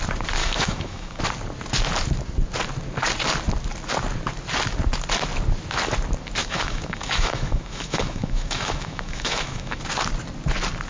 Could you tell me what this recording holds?
Walking in forest
Recorded in Northern Jutland in a small forest near Jenle Museum. I used a Sm-7b, Zoom h5 and Skylifter.
Use it for whatever you like :)
forest, footsteps